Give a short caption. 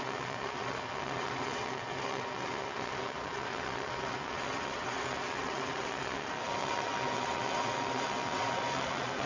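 Vertical milling machine running steadily as it mills material out of the inside of a rifle buttstock, a constant machine noise with a held hum.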